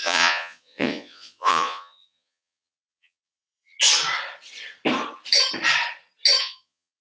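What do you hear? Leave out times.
A man breathing hard through a hard interval exercise, puffing out a series of short, forceful breaths.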